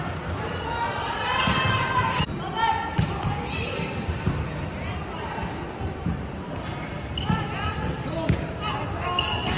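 Girls' voices calling out across a large gym hall between volleyball points, with a few sharp knocks of a volleyball. The loudest knock comes about eight and a half seconds in.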